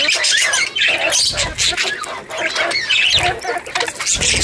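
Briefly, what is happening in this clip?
A flock of budgerigars chirping and chattering, with several brief bursts of wing flapping as birds land on and take off from their food basket.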